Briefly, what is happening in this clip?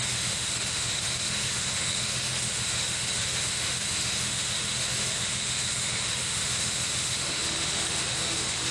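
Freshly rebuilt Jaguar E-type 4.2-litre straight-six with triple SU carburettors: a few clicks.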